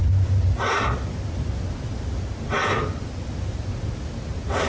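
A woman breathing audibly while holding a seated twist: three short breaths, about two seconds apart.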